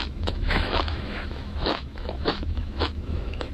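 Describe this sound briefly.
Crushed ice being bitten and chewed close to the microphone.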